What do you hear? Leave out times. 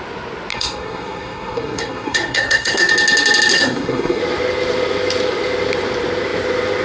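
Crompton Greaves Transair exhaust fan being run on a 2.5 µF capacitor.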